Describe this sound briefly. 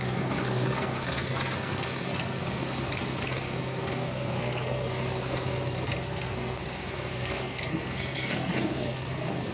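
Heavy diesel engine of farm machinery running steadily with a low, even hum.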